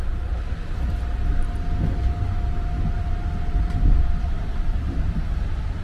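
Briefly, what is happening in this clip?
Sunrise Express sleeper train running, heard from inside the compartment: a steady low rumble.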